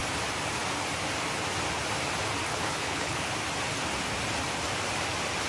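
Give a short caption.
Heavy rain falling steadily, a dense even hiss.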